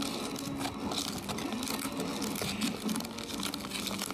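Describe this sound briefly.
Plastic chopsticks stirring and whipping sticky natto in a polystyrene tray: irregular clicks and scrapes against the tray.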